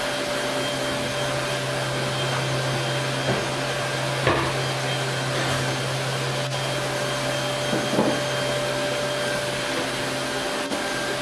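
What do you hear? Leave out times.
Steady drone of a motor-driven machine, like a vacuum or extractor running, with a low hum and a steady whine, and a few light knocks scattered through.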